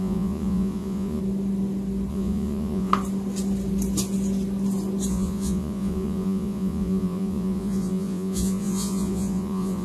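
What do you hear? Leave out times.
A steady low hum runs throughout.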